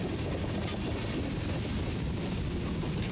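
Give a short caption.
Freight cars of a passing manifest train rolling by close at hand: steady wheel-on-rail noise, heaviest in the low end.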